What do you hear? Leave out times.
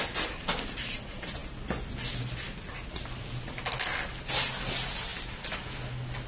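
Paper and card being handled on a table: irregular soft rustles, brushes and light taps.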